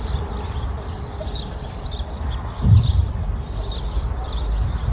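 A small bird chirping over and over in the background, short high chirps at roughly two a second, over a faint steady hiss. A low thud comes about three seconds in.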